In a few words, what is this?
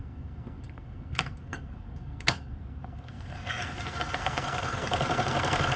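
sewing machine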